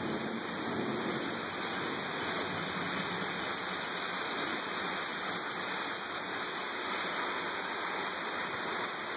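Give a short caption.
Heavy thunderstorm downpour, a steady rush of rain.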